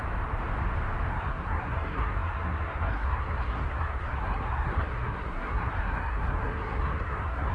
Weetfeld, Hamm, Germany - Zur Gruenen Aue 2
shortly before reaching the motorway bridge, I pause at what looks like some building site into the wetlands..., take some photographs…
kurz vor der Autobahnbrücke, eine Art Baustelle in das Feuchtgebiet hinein…, ich verweile, mache ein paar Aufnahmen…
Before due to meet some representatives of an environmental activist organization in Weetfeld, I’m out exploring the terrain, listening, taking some pictures…
Ein paar Tage vor einem Treffen mit Vertretern der “Bürgergemeinschaft gegen die Zerstörung der Weetfelder Landschaft”, fahre ich raus, erkunde etwas das Terrain, höre zu, mache ein paar Fotos…
“Citisen Association Against the Destruction of the Environment”
(Bürgergemeinschaft gegen die Zerstörung der Weetfelder Landschaft)